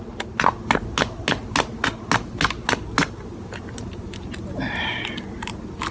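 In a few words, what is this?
bottle cap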